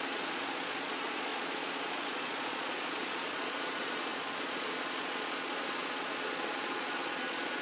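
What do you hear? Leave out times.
Matsuura RA1 CNC vertical machining center powered up and running.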